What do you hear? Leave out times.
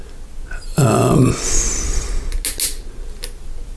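A desk lock being picked with a lock pick and tension wrench: scattered light clicks and scrapes as the pick works the pins.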